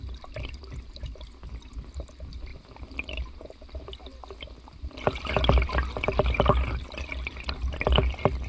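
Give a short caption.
Shallow river current heard by an underwater camera.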